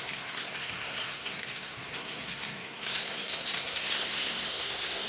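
Aluminium foil crinkling and rustling as it is pulled open by hand. It gets much louder at about the midpoint and keeps going for about two seconds, after lighter handling rustles and clicks.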